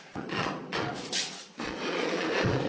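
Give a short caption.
Steel scribe scratching a line into the layout fluid on the coupe's sheet-steel body, drawn along the edge of a clamped steel strip used as a guide. It is a rasping scrape in long strokes, with brief pauses between them.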